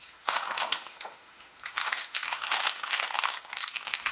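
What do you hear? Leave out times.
Foil-lined plastic snack bag of corn chips crinkling and crackling as it is handled, gripped at the top and torn open. Five dull low thumps are spread through it.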